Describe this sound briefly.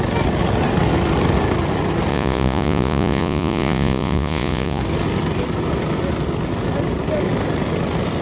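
A pack of racing go-karts running on an oval track, their engines buzzing continuously.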